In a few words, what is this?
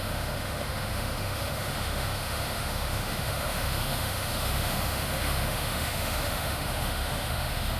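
boat engine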